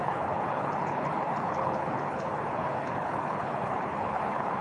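Steady outdoor background noise with no dove cooing, and a run of faint, high, short bird chips from about a half to three seconds in, with one more near the end.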